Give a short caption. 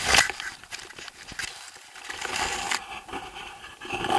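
Rustling and scraping of the action camera brushing through grass and leaves, with a few sharp knocks as it is handled.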